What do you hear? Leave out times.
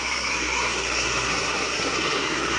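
Massey Ferguson 385 tractor's four-cylinder diesel engine running steadily under load as it pulls an eleven-tine cultivator through the soil.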